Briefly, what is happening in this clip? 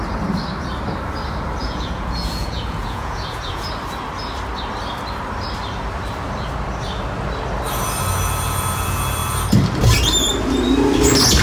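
Tatra tram running, with a steady rumble and scattered clicks.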